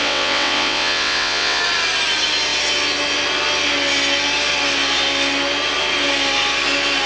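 Hand-held power grinder grinding a steel steam-locomotive rod, a steady running hum and hiss whose pitch wavers a little as the disc bites into the metal.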